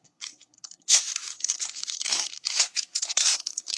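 Foil trading-card pack wrapper crinkling and tearing as it is opened. A few light clicks at first, then steady crinkling from about a second in.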